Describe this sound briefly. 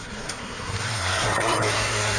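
Honda Deauville V-twin motorcycle engine running at low speed under a steady hiss of wind and road noise.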